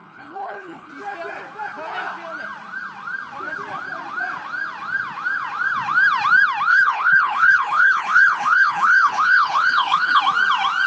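Emergency vehicle siren in fast yelp mode, about two and a half sweeps a second, growing steadily louder and cutting off suddenly near the end.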